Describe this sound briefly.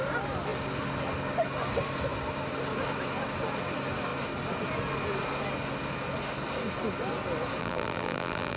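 A siren winding down in pitch.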